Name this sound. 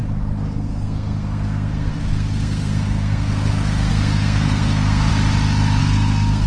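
aircraft engine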